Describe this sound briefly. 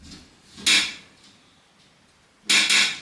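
Brief scraping, rustling handling noises from hand work on a plasterboard ceiling patch.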